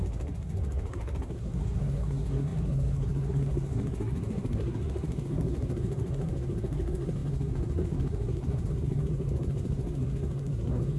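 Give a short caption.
Helicopter in flight heard from inside the cabin: a loud, steady engine-and-rotor hum with a strong low tone, unchanging throughout.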